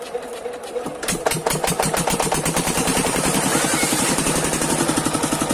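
Single-cylinder 8 hp Lister-type diesel engine driving a water pump, hand-cranked and catching about a second in, then running with a steady rapid exhaust beat. Soon after, the pump primes and water gushes from its outlet pipe with a splashing hiss.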